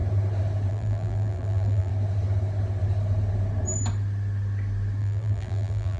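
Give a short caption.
Electric potter's wheel running, a steady motor hum as the wheel spins.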